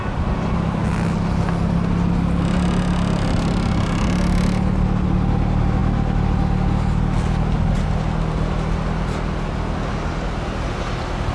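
Toyota Corolla's petrol engine idling steadily, heard from outside the car. A brief rushing noise rises and falls about two and a half seconds in.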